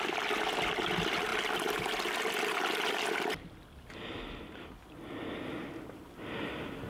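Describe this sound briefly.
A shallow stream running over stones in a narrow channel, heard close as a steady trickling rush.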